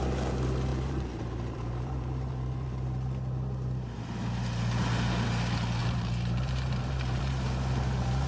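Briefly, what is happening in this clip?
JCB 3DX backhoe loader's diesel engine running steadily at low speed, its pitch shifting slightly a few times.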